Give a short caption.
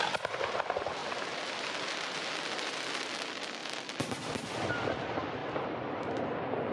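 Fireworks display.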